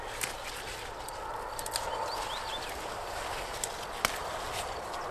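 Wild dock (avelouk) being picked by hand: several sharp snaps of stems breaking off, over a light rustle of the plants.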